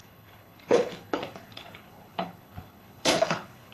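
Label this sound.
plastic bottle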